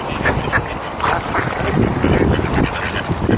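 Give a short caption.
Mallard ducks quacking, many short calls scattered throughout.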